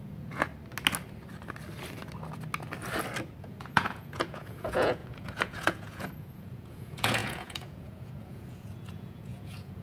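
Clear plastic blister packaging crackling and clicking in irregular bursts as a pair of water pump pliers is worked out of it, with the longest crackle about six and a half seconds in, then quieter.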